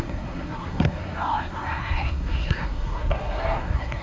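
Voices calling and shouting across a soccer field, with low wind rumble on the microphone. A single sharp knock stands out about a second in, with fainter clicks later.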